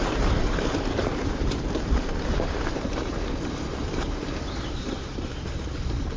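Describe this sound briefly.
Wind rumbling on the microphone during a bicycle ride, with scattered light ticks and rattles.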